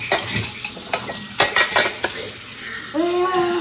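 Metal utensils clinking and rattling against a ceramic mug as it is rinsed under a running kitchen tap, over the hiss of the water. A couple of sharp clinks come early, and a quick cluster of them comes around the middle.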